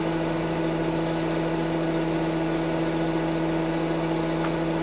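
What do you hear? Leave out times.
Orion VII CNG transit bus heard from inside, its six-cylinder Cummins C Gas Plus natural-gas engine and drivetrain running.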